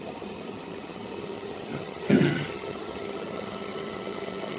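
Studer A80/R reel-to-reel tape recorder winding tape, its reels spinning with a steady motor whirr and hum. About two seconds in comes one brief, louder sound.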